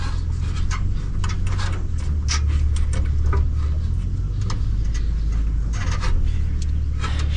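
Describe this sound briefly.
Scattered light clicks and knocks of hands working a rubber radiator hose onto the truck's radiator, over a steady low rumble.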